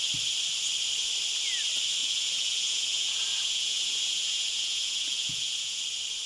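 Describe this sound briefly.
Steady, high-pitched chorus of insects.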